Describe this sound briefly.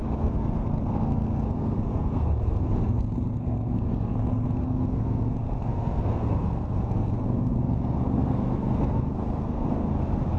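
Cruiser motorcycle's engine running under way at road speed, heard from the saddle.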